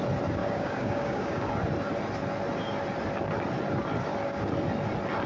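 Yamaha MT-15 V2's 155 cc single-cylinder engine running steadily while cruising in sixth gear, heard with wind and road noise, with a constant steady drone.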